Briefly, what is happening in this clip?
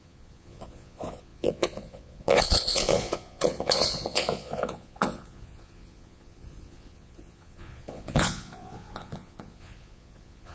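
A wooden toy kitchen's fridge being worked by hand: several bursts of clicking and clattering from its door and toy ice dispenser, with a metal cup knocking in the dispenser slot.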